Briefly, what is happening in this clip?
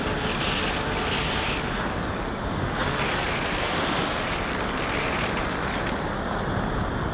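Onboard sound of a Lanyu Raptor electric RC plane in flight: the Turnigy brushless motor and propeller whining steadily over loud wind rush on the camera.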